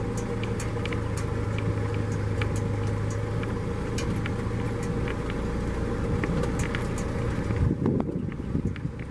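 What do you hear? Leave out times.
Safari vehicle's engine running as it drives slowly over rough ground, a steady low hum with frequent small clicks and rattles.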